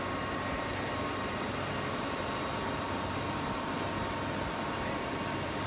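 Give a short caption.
Steady loud din of steel-plant machinery in a continuous casting shop: an even rushing noise with a constant whine running through it.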